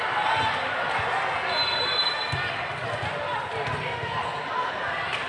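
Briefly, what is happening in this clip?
Volleyballs being hit and bouncing on an indoor sport court, repeated thuds over a steady babble of many voices echoing in a large hall. A few brief high-pitched tones sound now and then.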